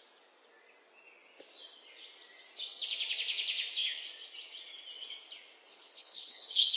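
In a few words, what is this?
bird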